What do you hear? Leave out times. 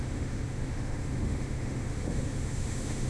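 MAN TGS 18.400's inline-six diesel engine running at steady revs under light load, heard inside the truck's cab as a low drone with road noise, cruising at an even speed. A few light knocks sound over it.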